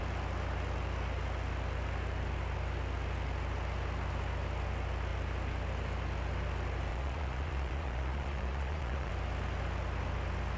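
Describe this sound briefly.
Cessna 172B's piston engine and propeller droning steadily, heard inside the cabin on approach with 20 degrees of flaps set.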